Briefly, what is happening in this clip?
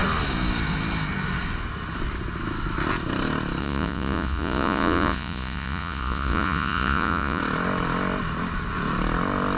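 Motocross bike engine revving hard, its pitch rising and falling over and over as the rider accelerates and shifts, heard from a helmet-mounted microphone with steady rushing wind and noise.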